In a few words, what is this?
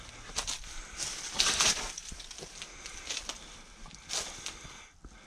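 footsteps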